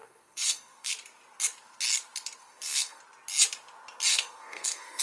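A 2 mm hex key turning the small grub screws in a Hope Tech 3 Duo brake lever body in short repeated strokes. It makes a series of brief scratchy metal rasps, about two a second.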